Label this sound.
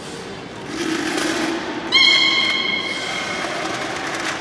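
whistle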